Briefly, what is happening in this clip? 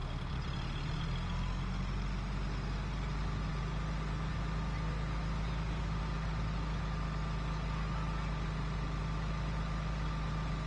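Oliver 1550 tractor's engine idling steadily.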